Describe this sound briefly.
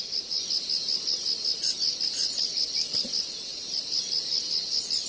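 Loud insect chorus.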